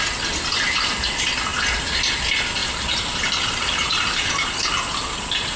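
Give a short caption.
Petrol pouring from a plastic bottle into a homemade moped's small metal fuel tank: a faint trickle and drip.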